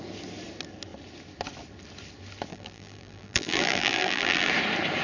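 A single rifle shot about three and a half seconds in, a sharp crack fired at a 500-yard target, followed by a steady hiss.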